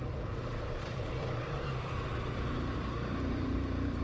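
Honda CB Shine 125's single-cylinder engine running steadily while the motorcycle is ridden, under a constant rushing noise.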